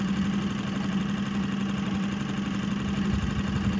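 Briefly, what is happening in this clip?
Boat motor running steadily with a constant hum, pushing an inflatable boat at slow trolling speed.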